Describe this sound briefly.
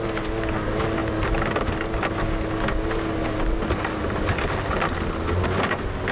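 Snowmobile engine running as it tows a wooden sled along a snowy trail, heard from the towed sled.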